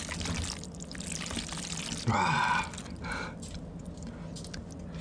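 Chopsticks stirring wide Chinese glass noodles through thick sauce, a wet, sticky squelching. About two seconds in there is a short, loud vocal sound from the eater, and a fainter one just after.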